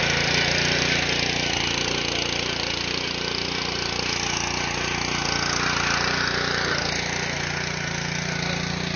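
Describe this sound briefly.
Honda power tiller's four-stroke engine running steadily under load as its rotary tines dig through the soil.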